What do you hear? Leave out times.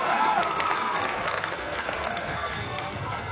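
Gym crowd noise during a basketball game: spectators yelling and calling out, with a basketball bouncing on the hardwood floor.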